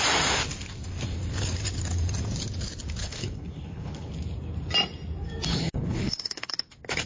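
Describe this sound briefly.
Loose sand poured over a freshly cast metal piece in a sand mold.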